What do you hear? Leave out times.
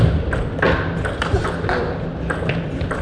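Table tennis rally.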